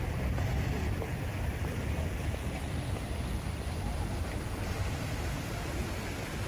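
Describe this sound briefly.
Steady hiss of falling water across the open square, with a low rumble of wind on the microphone.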